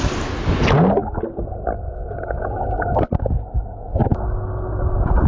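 A camera's microphone plunging into a swimming pool about a second in. From then on all high sounds are cut off, leaving muffled water noise broken by several sharp knocks.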